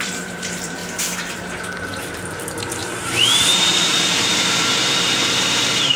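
The automatic faucet in an M7 railcar restroom runs water into the basin over a steady hum. About three seconds in, a louder motor whine spins up, holds a high steady pitch, and winds down near the end as the water stops.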